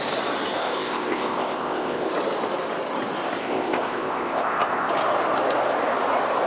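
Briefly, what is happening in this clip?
Miniature steam locomotive hissing steam as it moves off with passengers.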